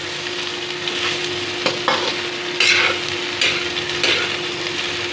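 Sliced potatoes, parwal and onion sizzling in hot mustard oil in a kadhai while a metal spatula stirs them. The spatula scrapes and clicks sharply against the pan several times, mostly in the middle of the stretch. A faint steady hum runs underneath.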